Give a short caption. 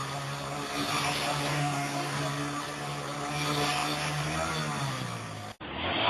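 Hero Honda CBZ single-cylinder motorcycle engine held at high revs while the bike is spun round on its side in loose dirt.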